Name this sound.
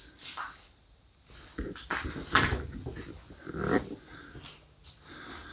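footsteps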